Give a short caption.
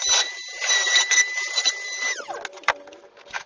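Makita palm sander running with a steady high whine as it sands a wooden box top.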